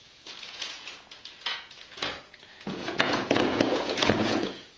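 Hands rummaging in a cardboard box, the cardboard packing insert rustling and scraping with scattered clicks, then a louder, longer stretch of scraping and rustling about three seconds in as the metal detector's lower shaft poles are worked free.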